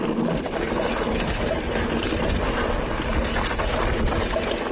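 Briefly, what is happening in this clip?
Mountain bike rolling down a rough, rocky trail: steady tyre and trail noise with many small clatters and knocks from the bike.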